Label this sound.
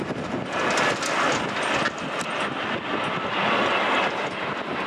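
jet airliner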